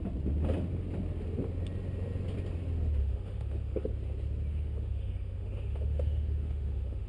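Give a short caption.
Off-road vehicle crawling over a rocky trail: a low, steady engine rumble that swells and eases, with scattered knocks and creaks from the body and suspension as it rocks over stones.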